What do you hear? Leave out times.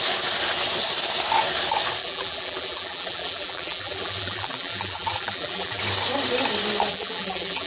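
Spice paste sizzling in hot oil in an iron kadai.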